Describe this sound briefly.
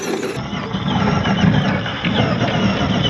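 Traxxas Raptor RC truck's brushed electric motor whining as it drives, with its tyres spraying sand and gravel. It comes in a string of short clips that start and stop abruptly.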